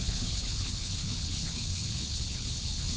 北投區豐年公園, Taipei City - Cicadas sound
In the Park, Traffic Sound, Cicadas sound
Sony PCM D50+ Soundman OKM II